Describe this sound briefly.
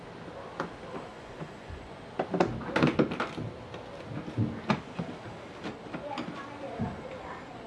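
Plastic mud flap being handled and fitted to a car's wheel arch: scattered light clicks and knocks.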